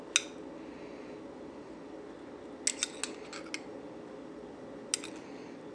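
A metal spoon clinking against a small glass bowl while scooping chopped tomatoes: one clink, then a quick cluster of clinks about halfway through, and one more near the end, over a low steady hum.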